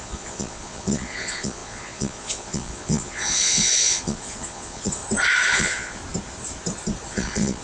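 Small scattered clicks and taps of a plastic action figure being handled while a shirt is worked over its arms, with two breathy exhales, one about three and a half seconds in and a louder one about five and a half seconds in.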